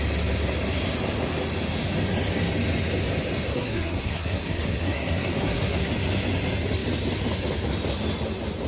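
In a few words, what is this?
freight train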